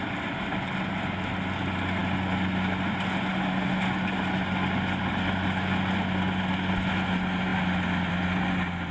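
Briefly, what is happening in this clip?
Kubota DC-70 Plus rice combine harvester running as it cuts the crop.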